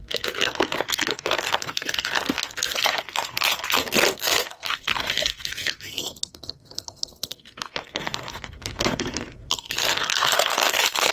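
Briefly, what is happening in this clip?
GEMEZ Enaak, a crunchy dried noodle snack, being bitten and chewed close to the microphone.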